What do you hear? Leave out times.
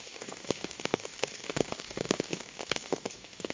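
Rain falling: a steady hiss with many separate drops striking a surface.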